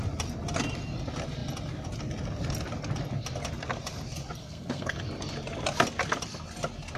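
Maruti 800's small three-cylinder petrol engine running at low speed, heard from inside the cabin, with scattered clicks and rattles over the steady low hum.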